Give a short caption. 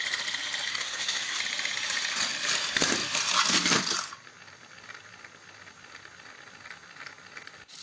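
Battery-powered Plarail toy trains running on plastic track, their small electric motors and gearboxes whirring with a steady rattling buzz.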